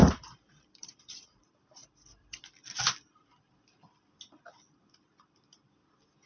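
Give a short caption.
Crispy breaded fried chicken being torn apart by hand and crunched, in irregular crackling bursts.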